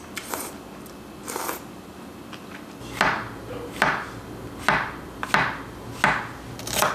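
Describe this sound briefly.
Kitchen knife slicing green bell pepper on a cutting board.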